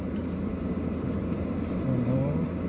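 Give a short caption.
Steady low rumble of a car being driven in slow traffic, heard from inside the cabin.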